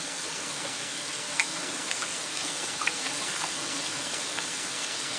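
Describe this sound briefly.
Shallow stream trickling steadily over rocks.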